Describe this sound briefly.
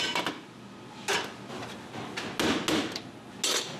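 Hard clacks and knocks of black drum-shaped baking moulds being opened and handled on a stainless steel counter to release the baked drum buns.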